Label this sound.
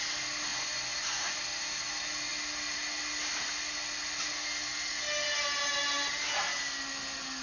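router drill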